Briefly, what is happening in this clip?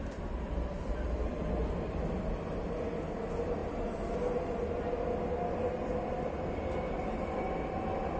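Madrid Metro train car running, heard from inside.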